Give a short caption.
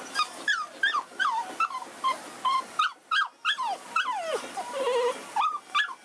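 A dog whining to beg for food.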